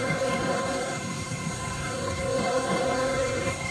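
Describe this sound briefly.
Milling machine spindle running steadily while an end mill cuts a bone nut blank.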